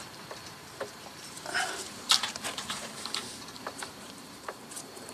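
Scattered light clicks, taps and rattles from gloved hands handling a newly fitted intercooler and its plastic mounting tabs, with a sharper click a little over two seconds in.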